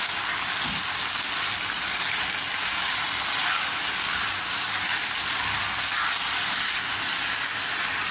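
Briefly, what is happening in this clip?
Boiled rice cooking in hot sugar syrup in a non-stick pan, a steady sizzling hiss, with soft strokes of a silicone spatula now and then as the rice is folded through.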